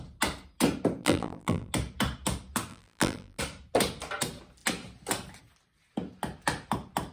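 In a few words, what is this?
hatchet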